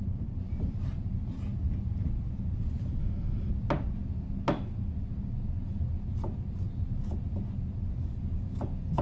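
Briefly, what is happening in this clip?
Kitchen knife slicing the skin off a squash, its blade knocking sharply on the cutting board about fifteen times at uneven intervals. A steady low hum runs underneath.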